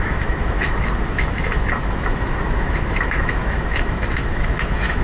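Hedgehog chewing dry food from a plate: irregular crisp clicks and smacks, several a second, over a steady low hiss.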